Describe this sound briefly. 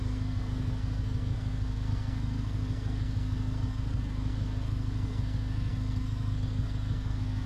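Ford Fusion's 1.6 L EcoBoost turbocharged four-cylinder idling steadily.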